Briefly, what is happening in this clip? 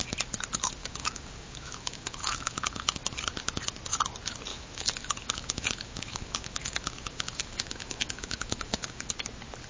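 Acrylic fingernails tapping and scraping against teeth, close to an earphone microphone: rapid, irregular clicks and crackles.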